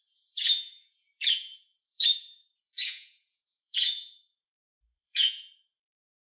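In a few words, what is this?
budgerigar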